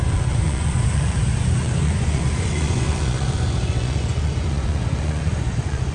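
Steady low rumble of wind buffeting the microphone, over a haze of street traffic.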